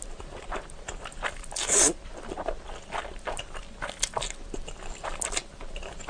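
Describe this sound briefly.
Close-miked eating of spicy stir-fried ramen noodles: slurping and chewing with many small wet mouth clicks, and a few louder moments spread through.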